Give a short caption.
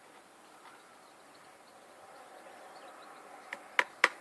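Hammer blows on timber in two quick runs: five strikes, a lone strike.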